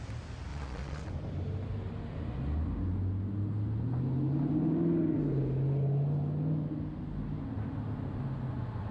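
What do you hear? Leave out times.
City street traffic on a wet road: a steady hiss of tyres with vehicle engines.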